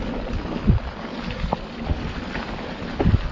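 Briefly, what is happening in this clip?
Mountain bike riding fast down a wet trail: wind rushing over the action camera's microphone and tyres hissing through water and mud, with several sharp knocks as the bike jolts over bumps.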